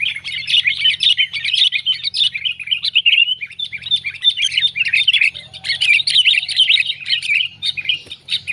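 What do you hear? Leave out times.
Sooty-headed bulbuls calling in a dense, near-continuous stream of chattering notes with barely a pause. This is a bulbul lure call, played to draw wild bulbuls in for trapping.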